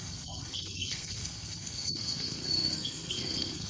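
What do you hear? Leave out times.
Rural outdoor ambience: a few short, high bird chirps and whistles over a steady insect drone and a low background rumble.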